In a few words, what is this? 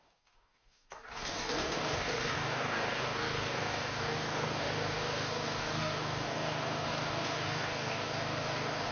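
lawn mower engine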